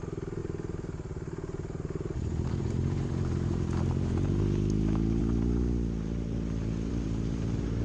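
Motorcycle engine running; it gets louder about two seconds in, and its note then rises and falls as the bike changes speed.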